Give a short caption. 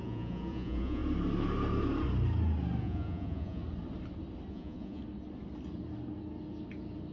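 A motor vehicle going past.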